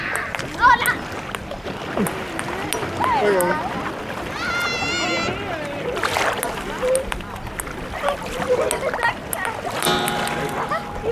Strandbad Tegeler See, Tischtennisplatten, Schwarzer Weg, Berlin, Deutschland - Strandbad Tegeler See, Tischtennis
Strandbad Tegeler See, Tischtennisplatten, Tischtennis